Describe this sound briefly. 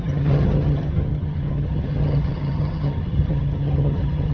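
Dump truck's diesel engine running steadily as the truck drives, with road and cab noise, heard from inside the cab.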